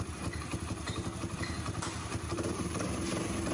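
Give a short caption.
Honda 67's small single-cylinder engine, converted to fuel injection, idling steadily: smooth and very quiet, a sign the new injection setup is running well.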